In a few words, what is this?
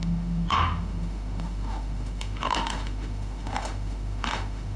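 chalk chewing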